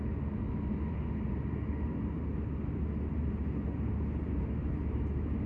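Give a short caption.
Running noise inside an E257 series 0 limited express train travelling steadily, heard through the window glass: an even rumble of wheels on rail, with faint steady tones above it.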